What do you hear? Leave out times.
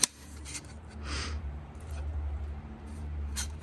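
Steel chain and metal weight plates clinking and rattling.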